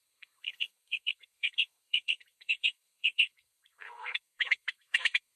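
Common quail calling: short, high paired notes repeated about twice a second, a longer, harsher and lower call about three and a half seconds in, then the paired notes again, louder.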